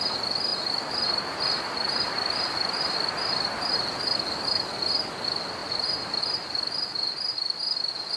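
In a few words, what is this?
ambient background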